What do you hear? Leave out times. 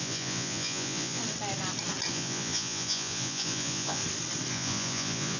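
Sliced taro stems and meat stir-frying in a wok before any water is added: a steady sizzle, with the metal spatula clicking and scraping against the pan a few times.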